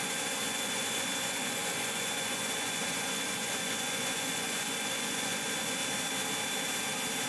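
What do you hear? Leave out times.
Steady high-pitched turbine whine over a constant rushing noise from a parked AH-64E Apache attack helicopter during pre-flight, with no rotor beat.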